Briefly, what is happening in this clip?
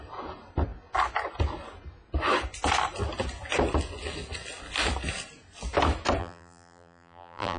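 A 2013 National Treasures football card box being unwrapped and opened by hand: crinkling wrap and cardboard handling, with a series of sharp thunks and knocks as the box and its inner card box are moved and set down on the tabletop.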